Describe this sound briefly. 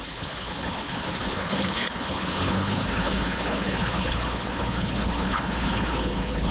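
Car engine and road noise heard from inside the cabin while driving.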